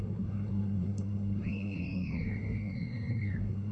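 Steady low electrical hum, with one faint high whistling tone lasting about two seconds in the middle, dipping slightly in pitch at its end.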